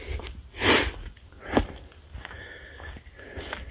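A short sniff through the nose about a second in, then a faint click, over quiet background.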